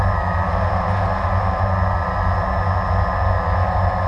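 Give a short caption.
Blade 350 QX2 quadcopter's four brushless motors and propellers in flight: a steady, loud whine and buzz of several close tones whose pitch wavers slightly with the throttle. It is picked up up close by the camera mounted on the drone.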